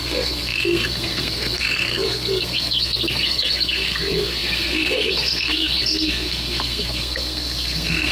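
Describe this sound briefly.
Swamp frog chorus: many short, low croaking calls repeating irregularly, over a steady high-pitched trill, with scattered high chirps.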